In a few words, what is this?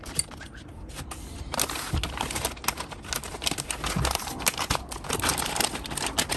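plastic packaging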